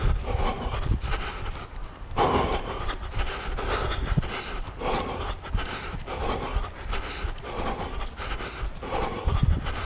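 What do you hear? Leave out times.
A runner panting hard while running, with footfalls on grass and a steady rumble of wind against the head-mounted microphone.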